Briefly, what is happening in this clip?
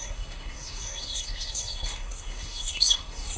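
A caged songbird singing: quick, scattered high twitters.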